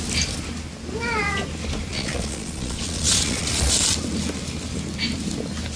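Dry straw rustling and crackling in a rabbit nest as the nursing doe and her kits shift. The loudest rustles come twice, a little over halfway through. About a second in there is one short, wavering, meow-like call.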